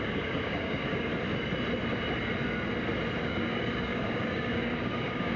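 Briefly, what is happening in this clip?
Container freight train's wagons rolling steadily past: a continuous rumble of wheels on rail, with thin steady whining tones from the wheels over it.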